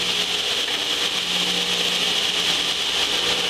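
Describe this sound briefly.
Large heavy-duty belt sander running, its abrasive belt grinding the warped flange face of a cast-iron exhaust manifold flat: a steady, loud grinding hiss.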